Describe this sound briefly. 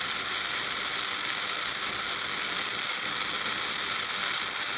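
Hand-held gas torch lit with a sharp click.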